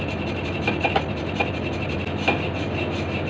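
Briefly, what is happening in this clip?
A hand saw cutting back and forth through a solid block, a steady rasping stroke after stroke.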